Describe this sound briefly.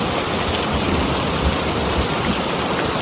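Steady rain-like hiss.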